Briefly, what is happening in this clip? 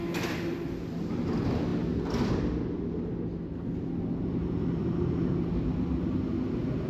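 Berlin U-Bahn train departing.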